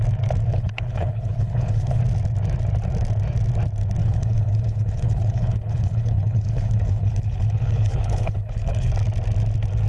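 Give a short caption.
Cyclocross bike ridden over frozen grass and leaf-covered dirt: steady rumble of the tyres and rattling of the bike, mixed with wind buffeting on the rider-mounted camera's microphone.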